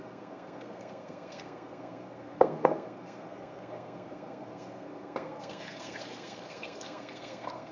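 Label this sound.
liquid pouring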